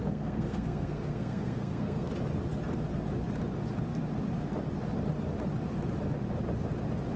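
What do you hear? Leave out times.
Running noise of a local train heard inside the passenger car: a steady, loud rumble of wheels on rail while the train is under way.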